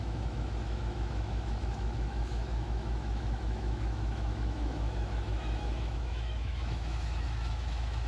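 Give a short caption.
Diesel engine of a Komatsu backhoe loader running close by as the machine travels over the dirt road.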